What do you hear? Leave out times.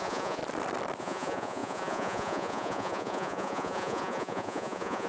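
Wind rushing over a camera microphone held out of a moving car's open window, mixed with tyre and road noise, a steady noisy rush that wavers in strength.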